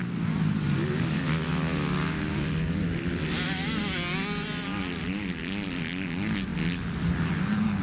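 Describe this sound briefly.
Motocross bike engines racing past, revving hard with the pitch climbing and dropping over and over, several bikes overlapping.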